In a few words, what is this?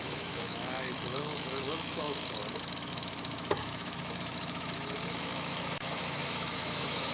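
boat motor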